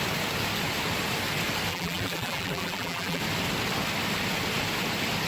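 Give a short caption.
Spring water pouring steadily from a spout in a stone wall and splashing, with a plastic bottle being filled under the stream.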